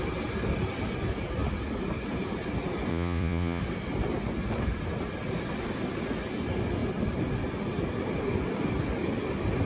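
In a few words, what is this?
freight train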